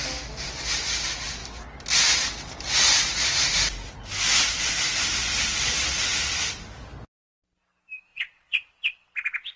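A noisy rustling hiss that swells several times and breaks off abruptly about six and a half seconds in. After a moment of silence, small birds chirp in short, high, repeated chirps.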